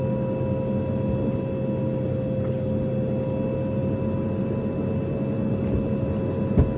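Steady aircraft cabin noise inside a business jet: an even low rumble with a steady whine running through it, and a single soft click about six and a half seconds in.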